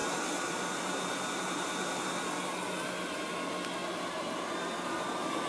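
Liectroux B6009 robot vacuum cleaner running over a rug, picking up fur: a steady whir from its suction motor with a constant low hum.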